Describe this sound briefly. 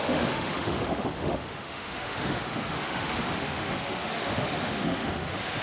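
Surf washing onto a sand beach, mixed with wind buffeting the microphone.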